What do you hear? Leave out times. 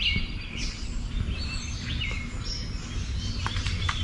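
Birds calling and singing, a steady stream of high chirps and twitters, over a low steady rumble.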